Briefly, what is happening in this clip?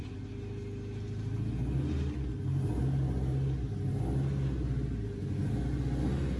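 Turbocharged K20 four-cylinder engine in a Honda Civic EK running at low revs while the car is driven slowly out and manoeuvred. The pitch shifts a few times with light throttle.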